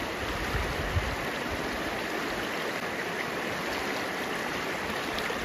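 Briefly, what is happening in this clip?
River water rushing steadily.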